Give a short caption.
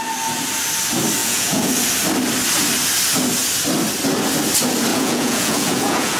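Steam locomotive No.85 Merlin, a three-cylinder compound 4-4-0, pulling away with its train.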